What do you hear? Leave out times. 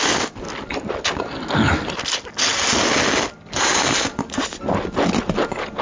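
Slurping and wet chewing of instant ramen noodles close to the microphone: irregular short slurps and mouth noises.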